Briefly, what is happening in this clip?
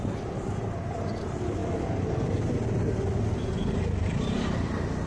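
Street traffic.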